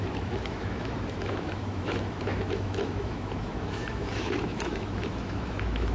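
Handling noise from a quilted leather shoulder bag being lifted and shown by its metal chain strap: scattered light clicks and clinks of the chain links and soft rustles, a few sharper ticks around two, three and four and a half seconds in, over a steady low hum.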